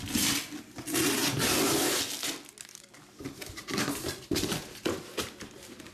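Cardboard card boxes and their plastic wrapping being handled: bursts of rustling and crinkling with a few light knocks, the longest stretch about a second in.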